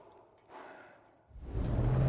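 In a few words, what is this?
SUV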